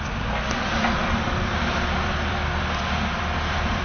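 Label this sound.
road roller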